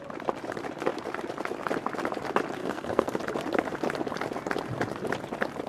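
A crowd applauding: dense, irregular clapping that starts up at once, then is cut off abruptly at the very end.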